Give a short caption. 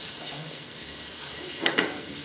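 Green beans, carrots and peas sizzling in butter in a frying pan as they are stirred with a silicone spatula.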